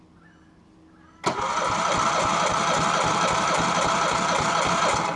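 Electric starter motor cranking a Yamaha 50 HP four-stroke outboard over without it firing, for a compression test on one cylinder. It starts suddenly about a second in, runs steadily with a regular pulse for about four seconds, and cuts off abruptly.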